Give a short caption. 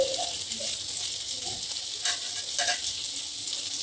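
Small whole fish shallow-frying in hot oil in a non-stick pan, sizzling steadily while a spatula turns them over.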